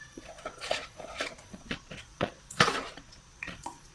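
Oil crackling with irregular sharp pops around batter-coated potato fries just put into a steel pan to fry.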